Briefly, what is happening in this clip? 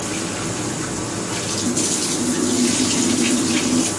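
Tap water running and splashing into a pot as rice is washed by hand.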